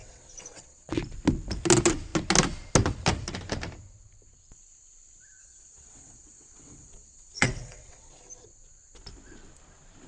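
BMX bike on wooden-style backyard ramps: tyres and frame thudding onto the ramp surface on landings, with a clatter of repeated knocks and rattles for a few seconds early on, another single thud about seven seconds in and a further clatter near the end.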